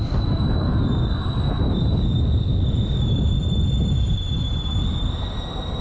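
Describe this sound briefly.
Steel wheels of a Hong Kong double-decker tram squealing against the rails.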